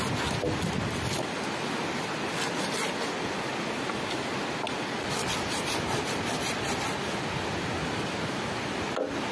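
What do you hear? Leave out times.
Machete blade chopping and scraping peeled wooden poles over the steady rush of a stream. Scattered knocks and scraping come first.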